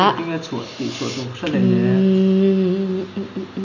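A person's voice: a few quick spoken syllables, then one steady hummed or held note lasting about a second and a half.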